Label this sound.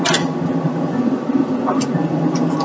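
playing cards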